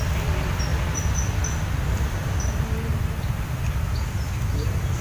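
Crickets chirping in short, high notes, a few in quick succession every second or so, over a steady low rumble.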